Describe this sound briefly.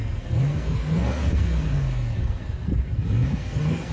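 Supercharged 5.0-litre V8 of a Range Rover Sport L320 revved again and again at standstill through a Guerrilla bypass exhaust, each blip rising and falling in pitch.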